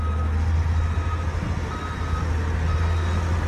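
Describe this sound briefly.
Caterpillar wheel loader's diesel engine running.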